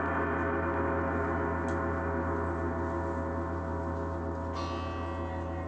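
Large hanging gongs, one a Paiste, ringing in a dense, shimmering wash of overlapping tones that slowly dies away. About four and a half seconds in, a brighter, higher ringing joins it.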